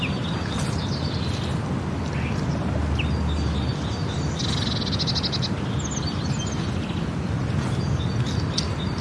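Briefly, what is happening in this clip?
Nature ambience.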